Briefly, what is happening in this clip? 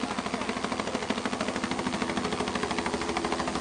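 Helicopter rotor and turbine engine running as it descends, hovers low and sets down, growing louder as it comes near.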